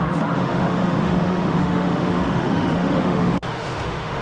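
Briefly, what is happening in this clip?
A steady low mechanical hum with a rumble.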